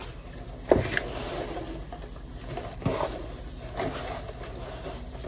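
Hand rummaging through crinkle-cut shredded paper filler in a cardboard box: a steady rustle with a few sharper crackles about one, three and four seconds in.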